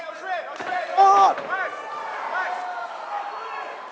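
A fighter's cornermen shouting instructions from ringside, their raised voices overlapping and loudest about a second in, over the hum of the arena.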